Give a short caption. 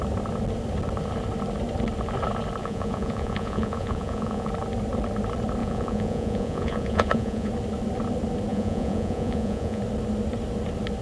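Steady road and engine rumble of a moving car, heard from inside the cabin, with a few light clicks and rattles.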